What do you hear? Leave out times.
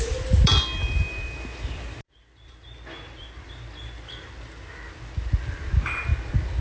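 Wooden spatula stirring and scraping cooked vegetable rice in a rice-cooker pot, with soft uneven thumps.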